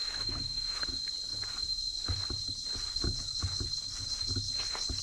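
Footsteps on a dirt trail littered with dry leaves, about two steps a second, under a steady high-pitched insect trill, with a pulsing insect chirr growing stronger near the end.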